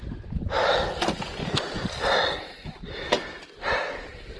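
A man breathing hard, with three loud gasping breaths about a second and a half apart, winded from the strain of manhandling a heavy motorcycle up a rocky climb.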